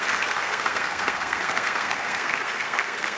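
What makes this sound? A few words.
applause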